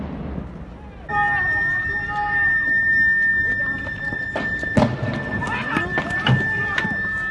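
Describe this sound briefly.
Gunshots from riot police firing on the street: a loud crack.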